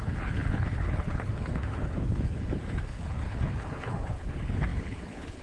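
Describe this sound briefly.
Wind buffeting the microphone of a helmet- or bike-mounted action camera as a mountain bike rolls fast down a hard-packed dirt trail, with tyre noise on the gravel surface and scattered clicks and rattles from the bike.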